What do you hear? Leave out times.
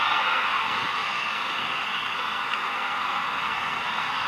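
John Deere 6R 185 tractor pulling a Claas Quadrant big square baler through a straw swath: a steady, even machinery noise.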